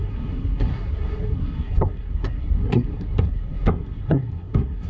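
A fishing boat's engine runs with a steady low rumble. From about two seconds in, a run of sharp knocks comes roughly twice a second.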